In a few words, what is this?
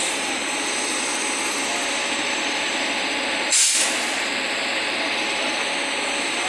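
electric locomotive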